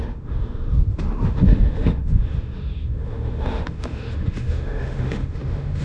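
Handling noise from a motorcycle boot being gripped and turned over in the hand: a few light knocks and rubs over a steady low rumble.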